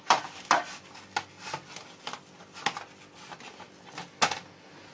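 Kitchen knife cutting through a large watermelon's rind: a string of irregular crisp cracks and knocks, the loudest a little past four seconds in.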